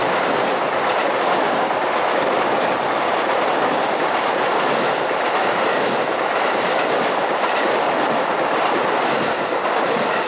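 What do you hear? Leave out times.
Orange-striped electric commuter train passing close by: a steady rumble of wheels on rail with a regular clickety-clack of wheels over rail joints.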